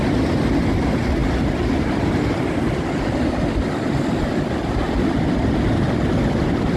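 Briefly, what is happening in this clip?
Sea surf washing over rocks at the foot of the cliffs, a steady rushing noise.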